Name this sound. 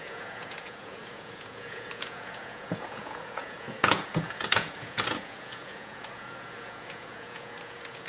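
handling clicks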